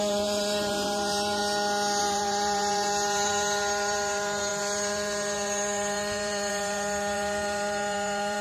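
Hybrid multirotor drone in flight, its onboard combustion engine-generator and propellers making a steady, even hum at constant speed.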